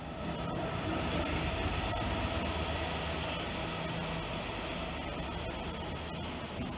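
A British Rail Class 66 diesel freight locomotive, with its EMD two-stroke V12 engine, passes close by with a low steady engine hum, followed by the rumble and clatter of its freight wagons on the rails, with occasional knocks of wheels over rail joints. The sound cuts off suddenly near the end.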